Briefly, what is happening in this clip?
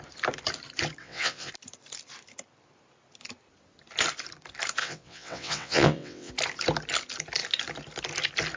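Hands squeezing and kneading a large mass of clear slime in a glass bowl: dense wet squelching, popping and crackling.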